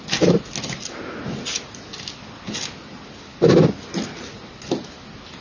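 Metal tweezers scraping and tapping on cardboard while picking through a barn owl pellet's fur and small bones: faint scattered scratches and clicks, with one louder sound just before three and a half seconds in.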